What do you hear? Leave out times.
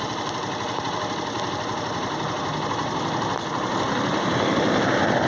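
A car driving past on a wet cobblestone street.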